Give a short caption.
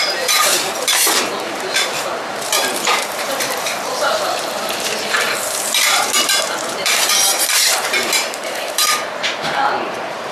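Metal teppanyaki spatulas scraping and clinking against the steel griddle and a plate, in clusters of sharp strokes over a steady sizzle of oil on the hot griddle.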